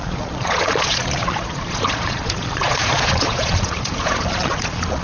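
A dog splashing as it wades and swims through shallow sea water, the loudest splashes about a second in and again near three seconds in, over a low steady rumble.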